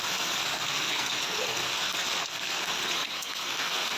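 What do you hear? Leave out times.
Heavy downpour: a steady hiss of rain pouring onto open ground, with a few sharp ticks of drops landing close by.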